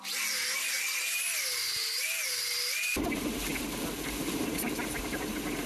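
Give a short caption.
Small angle grinder whining as it rakes old pointing out of the joints between patio slabs, its pitch wavering up and down under load.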